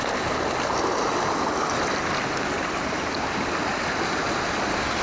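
Calm sea washing against a rocky shore, a steady soft rush of water, with one short click near the end.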